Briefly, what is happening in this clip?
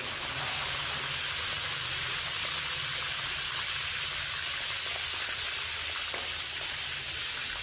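A whole frog frying in hot oil in a wok, a steady, dense sizzle. A metal spatula now and then scrapes and knocks lightly against the wok as the frog is turned.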